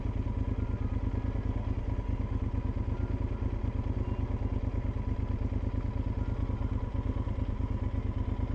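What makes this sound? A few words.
motorcycle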